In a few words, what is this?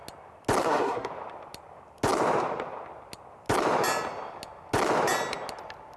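pistol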